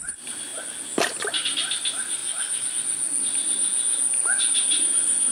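Dense high-pitched insect chirring, steady and slowly growing louder. There is a sharp click about half a second in and a few short rising chirps.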